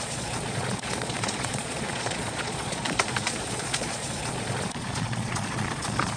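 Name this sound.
rain, dog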